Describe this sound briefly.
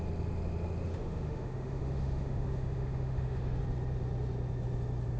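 2018 Honda Gold Wing's flat-six engine running steadily at low speed while pulling a trailer on a dirt road.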